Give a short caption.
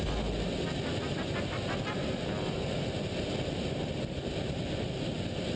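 Twin Wright R-2600 radial engines of a B-25 Mitchell bomber running loud and steady as the plane rolls along the runway, heard from inside the cockpit.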